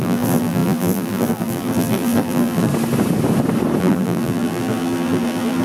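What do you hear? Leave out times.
Tohatsu outboard motor running at speed with a steady drone, under the rush of wake spray and wind on the microphone as the boat tows an inflatable ride.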